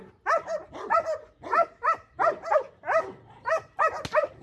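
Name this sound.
dog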